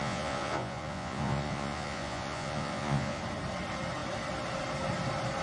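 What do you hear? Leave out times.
Kobelco hydraulic excavator's diesel engine running steadily as it digs, with a few short knocks along the way.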